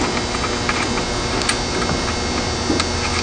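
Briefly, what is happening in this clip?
Small scattered clicks and a brief scrape of a toggle light switch and its retaining nut being worked by hand into a plastic golf-cart dash panel, over a faint steady hum.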